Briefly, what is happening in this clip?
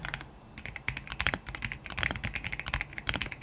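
Fast, continuous typing on a Royal Kludge R75 mechanical keyboard fitted with lubed RK Brown tactile switches: a dense, steady stream of key clacks.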